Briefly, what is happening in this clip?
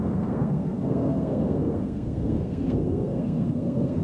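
A truck driving along a road, its engine and road rumble running steadily, with wind buffeting the microphone.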